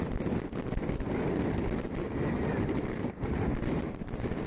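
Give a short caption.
Fireworks going off in a dense, unbroken barrage: many overlapping bangs and crackles, loud throughout.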